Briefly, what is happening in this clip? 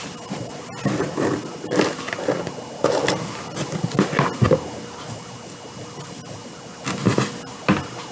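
Burlap and metallic deco-mesh wreath being handled.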